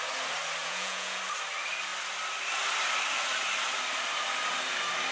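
Engine of a small mud-bog 4x4 running hard as it drives off through deep mud, getting louder about halfway through.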